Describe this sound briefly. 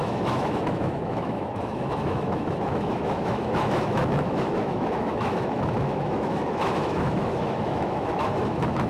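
Steel wheels of open narrow-gauge slate wagons rumbling steadily along the rails as the gravity train freewheels downhill, with occasional sharp clicks from the track.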